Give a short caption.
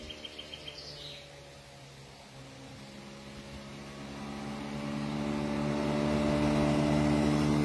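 Small birds chirping.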